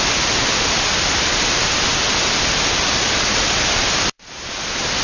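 Steady hiss of a voice recording's noise floor, with no other sound. It cuts out abruptly to silence about four seconds in, then fades back up.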